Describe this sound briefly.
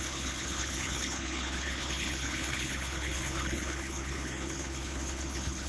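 John Deere compact tractor's three-cylinder diesel engine running steadily as it pulls a box blade across the plot.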